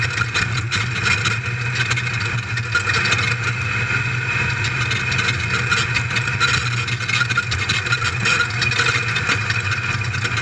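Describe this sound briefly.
The race buggy's built LS1 V8 runs hard and steady at racing speed, heard from inside the cabin. A constant clatter of the car over rough dirt road mixes with the drone.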